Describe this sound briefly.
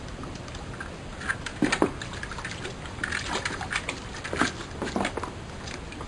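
Water splashing and sloshing in a plastic paddling pool as a Staffordshire bull terrier digs and noses in it after a ball.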